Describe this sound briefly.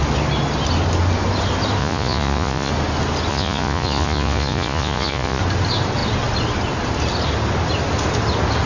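Small songbirds chirping in many short, high notes over an even rustle of breeze through leaves, with a steady low hum underneath.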